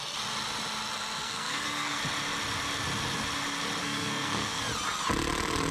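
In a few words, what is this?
cordless drill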